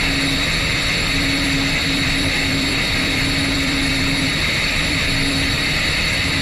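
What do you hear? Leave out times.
Motors and propellers of a 10-inch FPV quadcopter running steadily in cruise, a constant whir with hiss and a low hum that flickers on and off.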